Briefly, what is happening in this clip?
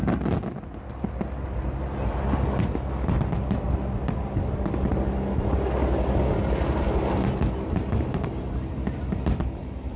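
Large aerial fireworks display: a rapid, continuous barrage of shell bursts, sharp bangs and crackling over a low rumble.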